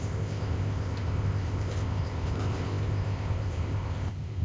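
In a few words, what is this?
bus engine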